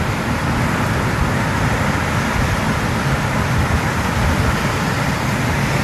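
Steady breeze rumbling on the microphone, mixed with the even wash of sea surf.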